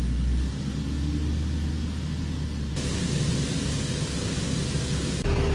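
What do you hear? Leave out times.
Low engine rumble of armoured military vehicles driving into a transport aircraft's cargo hold, over a steady noise.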